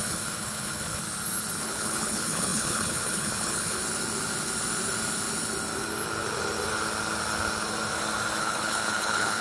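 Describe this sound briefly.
Magni M16 autogyro's engine and pusher propeller running at a steady drone in flight, mixed with wind rush in the open cockpit.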